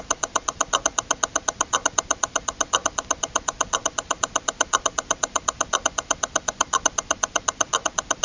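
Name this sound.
watch movement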